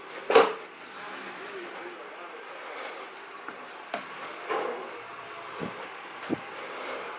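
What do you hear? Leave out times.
Hands kneading stiff dough on a stone worktop: soft pressing and rubbing.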